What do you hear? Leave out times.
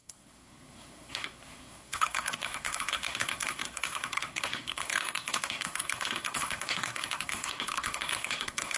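Fast typing on a Royal Kludge RK H81 mechanical keyboard with factory-lubed Sky Cyan switches, plate-mount stabilizers and ABS keycaps: a dense stream of key clacks.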